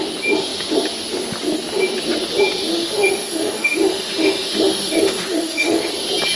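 Mantled howler monkeys howling: a long, rhythmic run of pulsing calls that goes on without a break.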